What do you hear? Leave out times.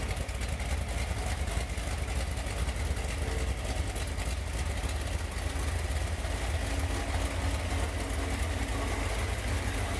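Freshly built Pontiac 463 cubic inch V8 crate engine being test-started.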